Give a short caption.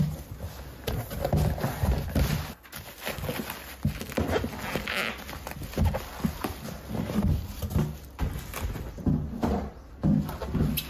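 A cardboard parcel and its bubble wrap being handled and opened by hand: crinkling, tearing and cutting of the plastic wrap, with knocks and taps of the packaging against a table.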